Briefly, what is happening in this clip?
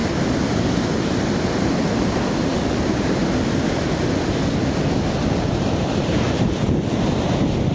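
Ocean surf breaking on a beach, a steady, loud rush of waves with no break.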